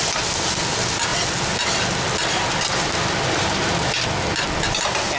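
Pad thai noodles frying on a large flat pan: a steady sizzle with irregular clicks and scrapes of a metal spatula stirring them against the pan.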